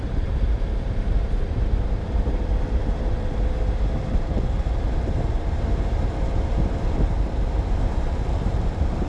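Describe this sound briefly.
Car driving steadily along a road, heard from a GoPro mounted on the car: a heavy low rumble of wind and tyres with a steady engine hum that drifts slowly in pitch.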